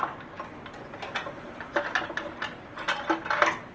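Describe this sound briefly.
Irregular metallic clicks and knocks from a metal steering/dash tower being handled and fitted down over a garden tractor's steering column.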